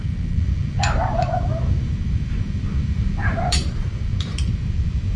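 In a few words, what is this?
hand tools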